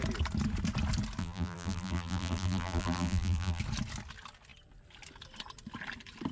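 Live fish splashing and thrashing in shallow water in a plastic tub, with water sloshing and dripping. The splashing is loud at first, then dies down to a few scattered drips and knocks about four seconds in.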